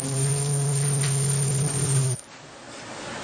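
A man's voice holding a long, level 'uhhh' of hesitation at one low pitch for about two seconds, then stopping.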